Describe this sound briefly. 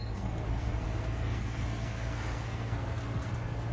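A car driving on a highway, heard from inside the car: a steady engine hum with tyre and road noise.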